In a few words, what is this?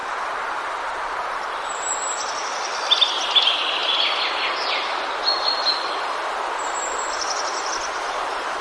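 songbird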